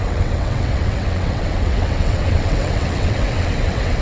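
Rough ocean surf, a steady wash of breaking waves, with wind rumbling on the microphone.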